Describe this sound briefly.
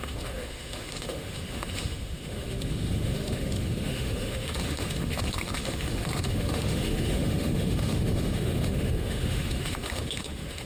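Mountain bike riding fast along a leaf-covered dirt singletrack: tyres rolling over dirt and dry leaves, bike rattle, and a constant low rumble of wind on the microphone. A few sharp knocks come from bumps in the trail.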